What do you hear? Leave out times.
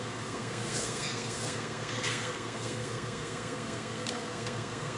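Steady low drone and rush from a commercial gas stove with a pot of water at a rolling boil. A few short metallic clinks are scattered through it, from steel tongs knocking against the pots.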